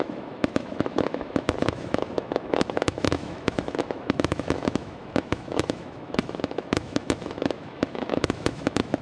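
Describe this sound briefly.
Fireworks finale.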